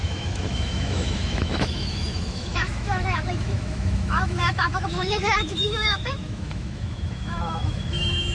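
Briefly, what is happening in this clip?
A car horn sounds in four short beeps, in two quick pairs, over the steady low rumble of a car and the traffic around it. Voices are heard later on.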